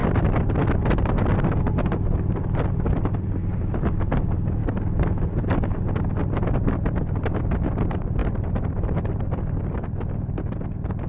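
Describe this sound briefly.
Motorcycle engine running steadily under way, heard from the seat with heavy wind noise buffeting the microphone.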